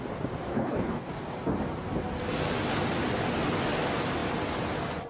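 Stormy ocean surf and wind: a steady rushing that swells louder about two seconds in as a big wave breaks, then drops off suddenly near the end.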